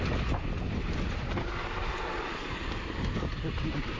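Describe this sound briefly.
Mountain bike ridden fast downhill.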